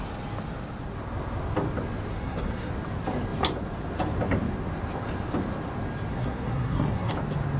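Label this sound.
exhaust pipe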